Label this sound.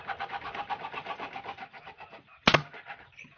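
nail gun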